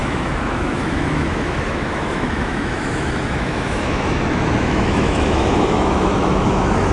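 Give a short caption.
Emergency vehicles, an ambulance and a police car, passing with sirens running.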